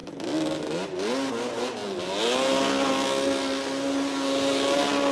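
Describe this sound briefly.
Quad bike (ATV) engine revving up, climbing in pitch in steps.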